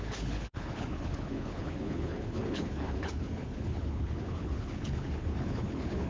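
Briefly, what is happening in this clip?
Narrow-gauge (760 mm) steam locomotive running along the line, with steady train noise and scattered clanks from the train.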